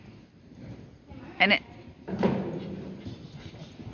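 A dog gives one short, sharp bark about one and a half seconds in, followed by a longer, louder voiced sound.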